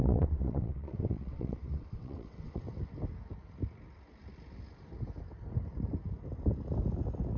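Wind buffeting the microphone outdoors: irregular low rumbling gusts, strongest at the start and easing off around three and a half to four and a half seconds in before picking up again.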